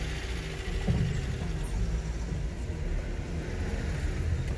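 A car driving, its engine and road noise making a steady low rumble.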